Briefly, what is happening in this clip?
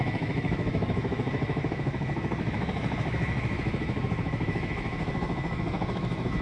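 Kamov Ka-32 coaxial-rotor firefighting helicopter hovering low over water with its bucket slung beneath: steady, rapid rotor chop with a high, steady turbine whine over it.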